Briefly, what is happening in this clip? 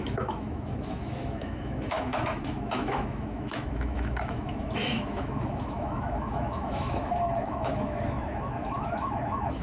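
Computer keyboard typing.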